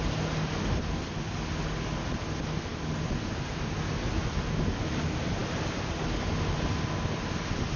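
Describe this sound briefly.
Steady rush of wind and water aboard a Beneteau Oceanis 45 sailboat heeled over under sail in rough water, with a faint steady low hum underneath.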